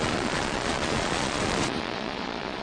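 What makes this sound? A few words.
rocket engine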